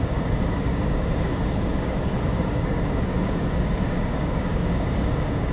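Steady engine and road noise of a car towing a caravan at low speed, heard from inside the cabin.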